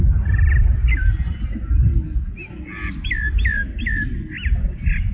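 Small birds chirping: a few scattered downward-sliding chirps, then a quick run of about six in the second half. A steady deep rumble runs underneath.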